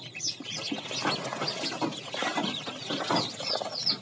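A brooder crowd of ducklings peeping, many short high calls falling in pitch, overlapping without pause, with a few brief knocks among them.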